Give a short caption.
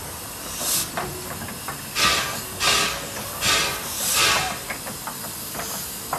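Steam locomotive starting off slowly.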